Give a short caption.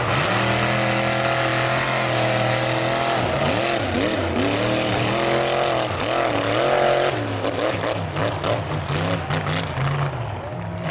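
Monster truck engine revving hard, rising and falling in pitch again and again as the truck drives the course.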